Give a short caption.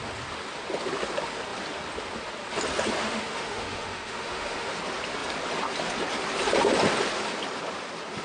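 Water rushing and splashing through the openings and channels of a concrete hatchery fish ladder.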